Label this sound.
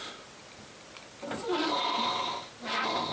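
tillering rig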